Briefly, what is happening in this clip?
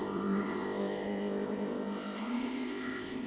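Honda K-series inline-four in a Mazda Miata running hard on track, heard from inside the cabin. The revs climb steadily in each gear and drop sharply at each gear change, again and again, with slower falls under braking.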